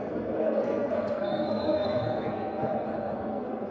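Gym sound during a basketball game: a ball bouncing on the hardwood under a steady hum of crowd and player voices echoing in the hall. A thin high squeak lasts about a second and a half, starting a little over a second in.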